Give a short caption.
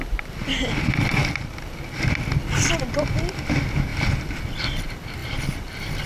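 Jacket fabric rustling and rubbing over a chest-worn camera's microphone as an angler handles a baitcasting rod and reel, with scattered sharp clicks and knocks.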